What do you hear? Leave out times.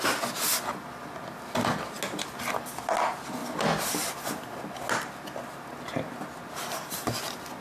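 Scattered clicks, scrapes and knocks of a LaCie Porsche Design external hard drive case being pried apart with a knife and putty knife, the metal shell and plastic end frame working loose.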